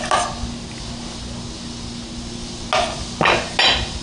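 Ceramic soup bowls, saucers and a stainless-steel ladle and pot being handled: a sharp clink soon after the start, then three knocks close together near the end. A faint steady hum runs underneath.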